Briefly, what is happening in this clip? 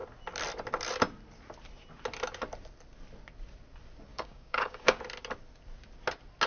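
Hand wrench clicking and clinking on the bolts of a BMW E30 front control arm bushing bracket as they are tightened into the frame, in short irregular clusters of metal clicks.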